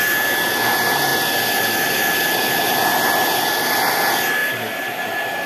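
Gaabor GHD N700A hair dryer running steadily, its airflow noise carrying a thin, steady high whine. About four seconds in, the sound dulls and drops slightly.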